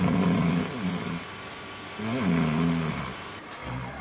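A man snoring in his sleep, two long snores a second or so apart, followed near the end by the short click of a light switch being turned on.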